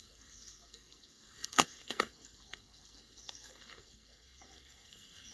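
A knife cutting through a cabbage stem: one sharp, crisp crack about one and a half seconds in, then a couple of softer snaps as the head comes free.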